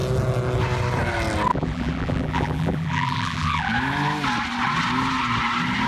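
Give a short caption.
Drift cars sliding through a corner at full throttle, their engines revving hard up and down over and over, with tyres squealing and skidding. At times two cars run in tandem.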